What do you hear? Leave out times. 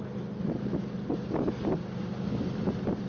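Cacilheiro river ferry's engines droning steadily while under way, heard on board.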